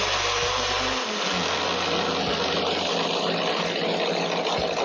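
Ninja Ultima countertop blender running at a higher speed, blending ice cubes and water with a loud, steady whir, then switched off about four and a half seconds in and winding down. It is running normally after its repair, no longer tripping the GFCI outlet.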